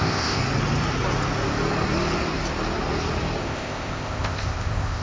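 Road traffic noise: a steady rumble of passing cars.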